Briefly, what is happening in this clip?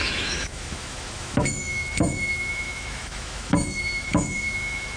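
Birds chirping with quick rising and falling calls.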